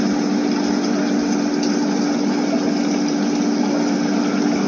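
Live lobster tank's water pump and filtration running: a steady hum on one constant low tone, with an even hiss of moving water above it.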